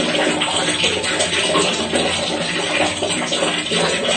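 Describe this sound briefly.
Water dripping and trickling steadily, a continuous run of small drops and splashes at an even level.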